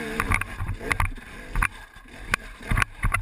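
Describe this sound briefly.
KTM 250 EXC dirt bike engine revving up and down as it is ridden over rough ground, heard from the rider's helmet, with frequent wind buffeting and knocks on the microphone.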